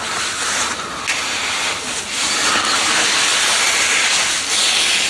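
Close breathing and the rustle of clothing as two people kiss and hug, with a single small click about a second in.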